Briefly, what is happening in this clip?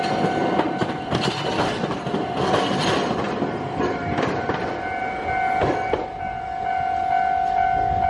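Matsuyama city tram car rolling over a rail crossing point where its line crosses the suburban railway. The rolling noise builds.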